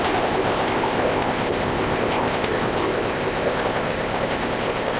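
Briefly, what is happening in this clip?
Steady rain falling, an even hiss made up of many small drop ticks.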